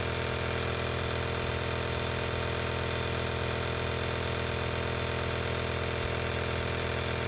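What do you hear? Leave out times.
Compressor nebulizer running, heard close up: a steady, unchanging mechanical hum from its compressor motor.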